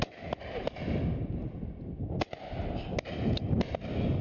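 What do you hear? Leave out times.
Shotguns firing on a pheasant drive.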